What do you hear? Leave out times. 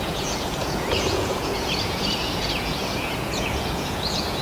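Several songbirds singing, many short overlapping chirps and whistles, over a steady low background hiss.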